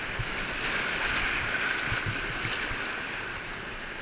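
Whitewater rapid rushing steadily around a kayak running through it, with a few short low thumps against the boat.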